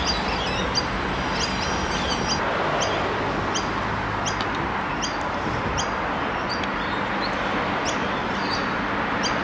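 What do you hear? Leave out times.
Birds chirping over and over, over the steady low hum and rumble of an Adelaide Metro 3000 series diesel railcar pulling away from the platform.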